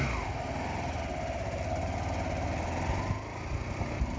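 Motorcycle engine running as the bike rides along, heard from the pillion seat: a steady low rumble with an even pulse. A single sharp click sounds just before the end.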